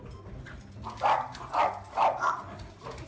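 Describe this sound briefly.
Dogs barking during rough play: about a dozen short, sharp barks coming in quick clusters of two or three.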